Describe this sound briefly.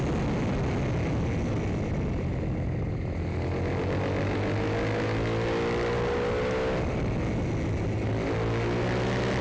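Motorcycle engine accelerating hard, its pitch climbing in two sweeps through the gears, over heavy wind rush on the bike-mounted microphone.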